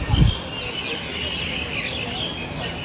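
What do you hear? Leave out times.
Birds chirping and calling in an aviary, in short scattered calls, mixed with the faint chatter of other visitors.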